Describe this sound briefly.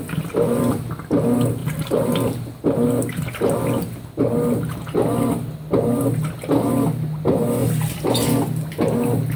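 Consul 16 kg top-load washing machine agitating a soaked duvet on its duvet cycle.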